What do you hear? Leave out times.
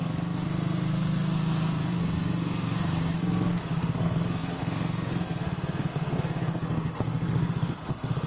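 Single-cylinder engine of a prototype MV Agusta 175 with infinitely variable hydraulic drive, running under way as the bike is ridden off and back. Its revs rise and fall gently.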